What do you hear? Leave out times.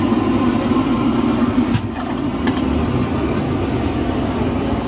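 Steady background noise of a busy hawker noodle stall.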